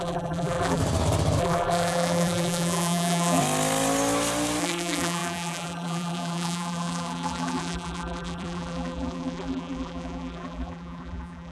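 Two street cars' engines in a roll race, held at a steady note and then opened up to full throttle. The pitch rises for several seconds, drops suddenly about five and a half seconds in, then climbs slowly again and fades as the cars pull away down the track.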